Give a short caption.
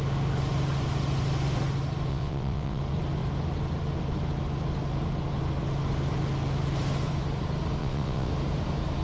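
Helicopter in flight.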